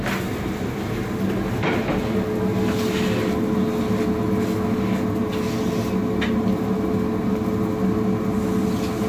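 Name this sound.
spatula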